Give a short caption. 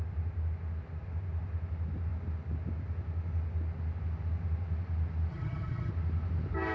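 Approaching Norfolk Southern diesel freight locomotive: a steady low rumble that grows slowly louder.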